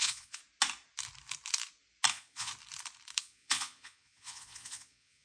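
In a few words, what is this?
candy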